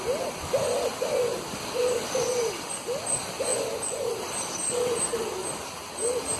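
Pigeon cooing: a run of short, low hoots, each rising and falling in pitch, repeated irregularly about every half second, with faint high chirps from a small bird above.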